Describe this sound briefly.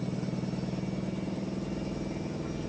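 Siemens Siwamat XS 1060 front-loading washing machine spinning: a steady motor and drum hum with a faint high whine that slowly climbs in pitch.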